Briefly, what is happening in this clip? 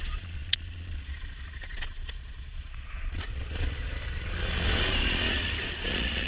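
Can-Am Renegade XMR 1000's V-twin engine revved hard in about five long surges, dropping back to idle between them, while the tyres spin in mud and snow with the ATV dug into a rut.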